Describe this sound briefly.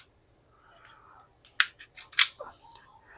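Handling of a Taurus Millennium G2 (PT111) 9 mm pistol: a few sharp metallic clicks as the laser bore-sight cartridge is set into the chamber and the slide is let forward, with soft rustling between them.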